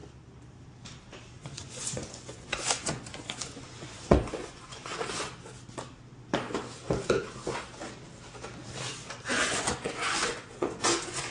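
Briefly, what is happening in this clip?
Cardboard box and white foam packing inserts being handled during unboxing: irregular rustling and scraping, with three sharp knocks on a hard counter.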